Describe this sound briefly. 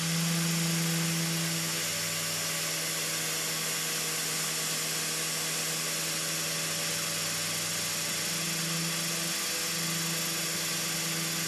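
Corded angle grinder with a flap disc running at speed, a cordless drill spinning a Muzzy bowfishing arrow tip against the disc to grind a new point.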